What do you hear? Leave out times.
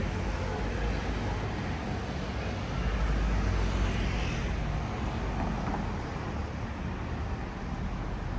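Road traffic on a city street.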